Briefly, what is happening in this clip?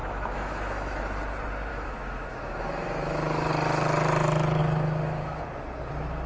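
A car's engine and road noise while driving.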